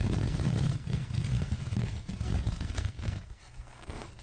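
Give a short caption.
A strip of thin, white, fibrous sheet material rubbed, stretched and scrunched close to the microphone, giving a rustling, scraping texture with a heavy low rumble. It comes in three long passes with quieter gaps between them.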